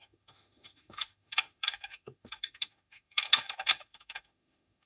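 Plastic clicks and knocks of a small action figure being pushed and wedged into the tight cockpit of a plastic toy helicopter: a run of quick taps, busiest about three and a half seconds in.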